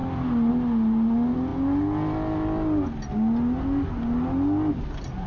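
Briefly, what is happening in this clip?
Car engine heard from inside the cabin, driven hard on a wet track.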